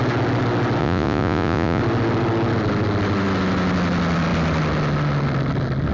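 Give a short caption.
Dirt bike engine running as the bike is ridden, very loud.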